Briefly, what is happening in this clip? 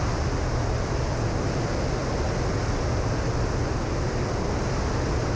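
Steady roar of wind buffeting a camera mounted outside a single-engine light aircraft in cruise, with the low drone of its propeller engine underneath.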